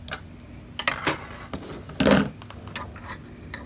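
Scattered light clicks and clinks of metal wire binding and a wire cutter being handled, with one louder, duller knock a little past two seconds in.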